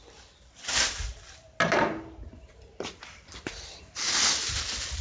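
Thin plastic carrier bag rustling and crinkling close to the microphone from about three and a half seconds in, after two short scuffs or knocks near the start.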